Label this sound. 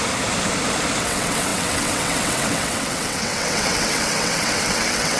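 waterfall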